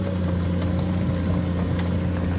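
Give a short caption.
Komatsu PC210 excavator's six-cylinder diesel engine running at a steady, heavy note as the crawler works along a mud track, with a few light knocks now and then.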